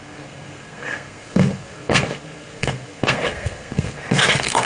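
Hands pressing and poking into slime, making short sticky pops and squelches: a few scattered ones from about one and a half seconds in, then a quick cluster near the end.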